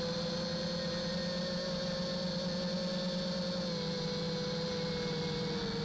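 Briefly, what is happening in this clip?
250-size quadcopter's motors and propellers, a loud steady whine picked up by the onboard camera.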